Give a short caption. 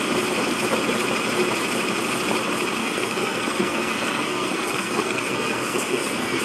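Grinding mill with a metal hopper running steadily under load, milling ginger into powder as it is pushed down the hopper with a stick.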